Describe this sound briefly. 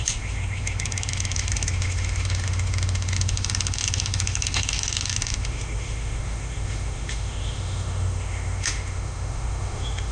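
Outdoor background with a steady low rumble.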